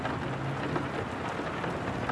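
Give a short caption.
Steady rain falling on a window, a dense patter of small drop ticks.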